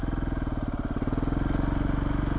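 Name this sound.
motorcycle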